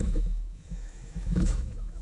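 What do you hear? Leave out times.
Wind buffeting a GoPro's microphone on a moving bicycle.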